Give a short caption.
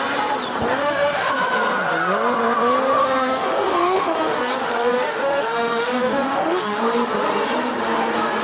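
Two drift cars sliding in tandem, their engines revving up and down continually over sustained tyre squeal.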